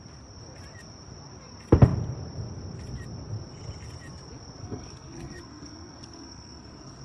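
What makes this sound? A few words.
fireworks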